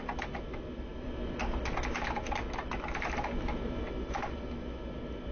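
Typing on a Nan Tan Computing vintage mechanical-switch keyboard: a quick run of key clicks, a short pause, a longer run of keystrokes, then one single louder keystroke a little after three and a half seconds in.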